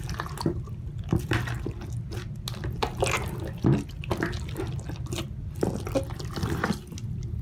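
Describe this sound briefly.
Slime squished and kneaded by hand: a big mass of many mixed slimes giving off wet, irregular pops and clicks.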